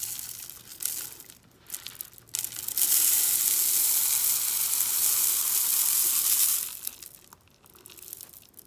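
Table salt running through a plastic funnel into a cardboard paper towel tube. A few short scattered rustles come first, then a steady hiss of falling grains for about four seconds that tails off.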